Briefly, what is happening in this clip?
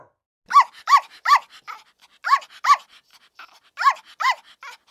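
Dog barking: three rough barks.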